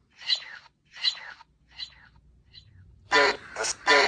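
Necrophonic spirit-box app playing from a phone: a string of short, whispery, speech-like fragments drawn from its sound bank, about half a second apart, then a louder, longer run of voice sounds near the end.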